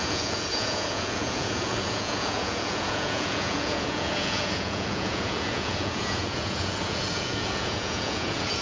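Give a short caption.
Double-stack container cars rolling past on a curve.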